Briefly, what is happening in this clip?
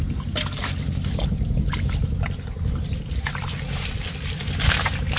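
Shallow water splashing and trickling in many short irregular splashes as hands work through it searching for fish, over a steady low rumble.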